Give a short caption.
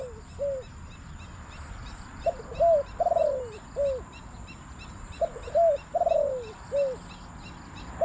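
Spotted dove cooing: a short phrase of about four falling coos.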